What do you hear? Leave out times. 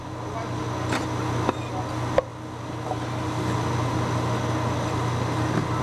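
Cleaver knocking on a wooden chopping block as cooked meat is sliced: a few sharp knocks at uneven intervals over a steady low hum.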